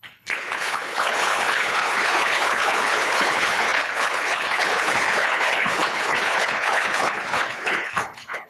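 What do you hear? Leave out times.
Audience applauding.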